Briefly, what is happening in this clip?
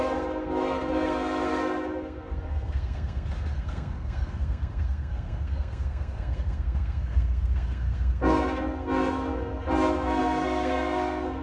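Locomotive air horn on an approaching CSX coal train.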